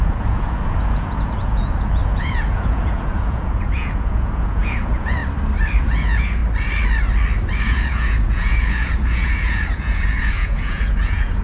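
A bird calling in short, repeated calls: a few scattered ones from about one and a half seconds in, then a steady run of about two a second. Under it, a steady low rumble of wind on the microphone.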